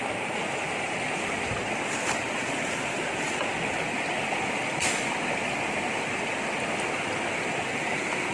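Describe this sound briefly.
Shallow river steadily rushing and babbling over stones in small rapids, with a few sharp clicks.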